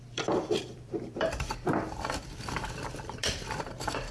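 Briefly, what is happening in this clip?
Wooden spoon stirring raw diced carrots, celery and onion in a crock pot.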